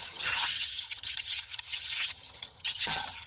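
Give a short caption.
Rustling and crunching of someone pushing through pine branches and over snow, in several long bursts.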